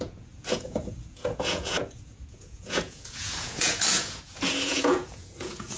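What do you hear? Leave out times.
A metal spoon scraping and clicking against the thin plastic shell of a hollow 3D-printed skull, in scattered short strokes.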